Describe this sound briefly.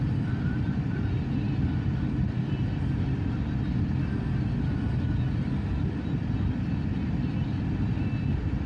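Freight train of boxcars rolling past at steady speed: a continuous low rumble of wheels on the rails.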